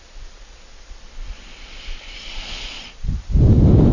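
A person's breath on a close microphone: a faint inhale about halfway through, then a louder, low breath noise near the end.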